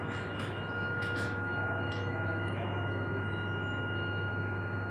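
Belt conveyor running over its steel idler rollers: a steady low hum with a thin, constant high-pitched ringing tone over it.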